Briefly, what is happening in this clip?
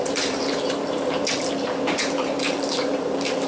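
Two people chewing and slurping chewy spicy noodles.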